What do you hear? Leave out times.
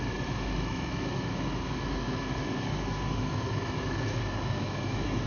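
Rotary rack oven running: a steady mechanical drone from its burner and fans, with a thin steady whine above it.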